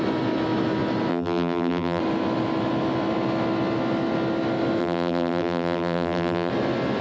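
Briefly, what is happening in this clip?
Lamborghini Huracán's V10 engine holding a steady drone in seventh gear at over 300 km/h, heard from inside the cabin under an even rush of wind and road noise.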